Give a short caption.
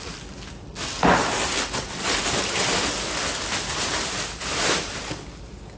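Cardboard shoe box handled and tissue paper rustling as a pair of sneakers is unwrapped, with a few sharp knocks from the box.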